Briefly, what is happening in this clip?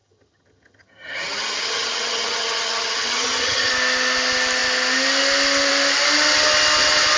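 Electric motor and propeller of a composite FPV/UAV model plane on a ground run-up.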